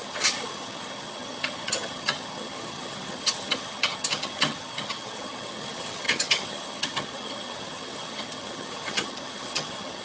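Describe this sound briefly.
A wrench and the steel fittings of a pipe-tee stopper tool clinking as the tool's collar bolts are worked by hand. The sound is a string of irregular, sharp metallic clicks and taps.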